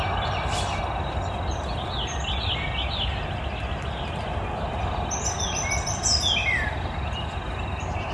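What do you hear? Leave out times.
Several small songbirds chirping and singing in short falling notes.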